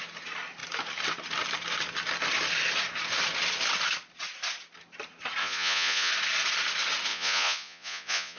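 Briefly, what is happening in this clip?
Aluminium foil being pulled off a roll and torn into sheets, over and over, with bursts of crinkling and rustling between short pauses.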